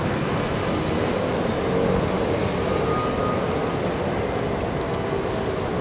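Steady city street traffic noise, a little louder about two seconds in.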